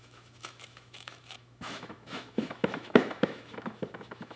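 Foam and a padded pouch being pushed and fitted into the foam insert of a Pelican 1510 hard plastic case: scattered rustling, scraping and light knocks, sparse at first and busiest in the second half, with one sharper knock past the middle.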